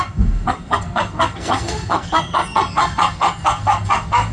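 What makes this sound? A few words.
chicken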